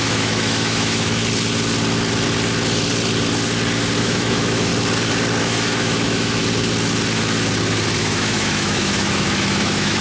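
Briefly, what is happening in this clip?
Avro Lancaster's four Rolls-Royce Merlin V12 piston engines running together on a ground run, propellers turning, with a loud, steady drone.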